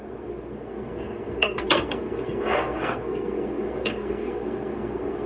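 A few light clinks of utensils against a small ceramic cup of pomegranate-honey glaze as a basting brush is taken up, over a steady low hum.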